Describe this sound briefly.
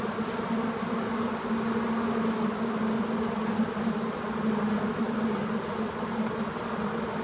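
Many honey bees humming around an opened hive: a steady, even drone.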